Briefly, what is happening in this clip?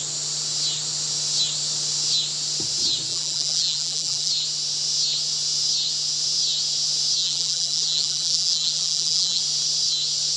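Evening insect chorus.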